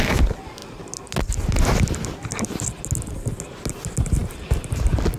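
Handling noise from a clip-on lavalier microphone being fitted to a shirt: rubbing and scraping against the mic, with irregular knocks and a sharp click about a second in, then lighter ticks.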